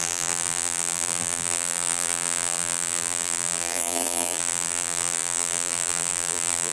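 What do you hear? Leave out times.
Steady high-pitched insect chorus in the evening woods. A few light clicks and short rustles of tableware and chopsticks come over it.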